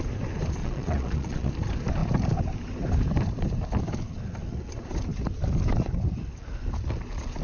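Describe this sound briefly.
Wind buffeting a helmet camera's microphone as a mountain bike rolls down a dirt woodland trail, its tyres rumbling on the ground and the bike clattering with many small knocks and rattles over bumps.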